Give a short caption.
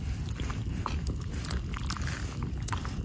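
Carved wooden spoon stirring and scraping in a metal cup of thick potato soup: scattered small clicks and scrapes over a steady low rumble.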